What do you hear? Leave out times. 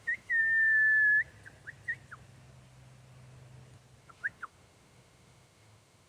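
A person whistling to call dogs: two quick chirps, one long steady high note, a few short falling chirps.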